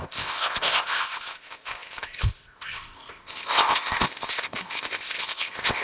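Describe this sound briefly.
Scissors cutting around a drawing on paper: a run of short snips mixed with paper rustle.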